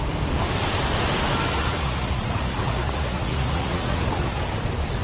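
Wind buffeting the microphone over the steady wash of surf on a sandy beach, a continuous rough rushing with gusty low rumble.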